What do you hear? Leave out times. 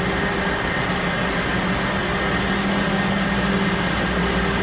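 Loud, steady engine-room machinery noise beside a ship's Wärtsilä RT-flex82T seven-cylinder low-speed two-stroke diesel main engine running at sea, a dense unbroken din with several steady hums in it.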